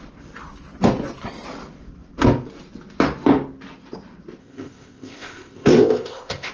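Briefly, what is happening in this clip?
Hand tools and parts of an opened electric water heater being handled and set down: scattered sharp knocks and clacks, about seven of them, a couple with a short ringing tail.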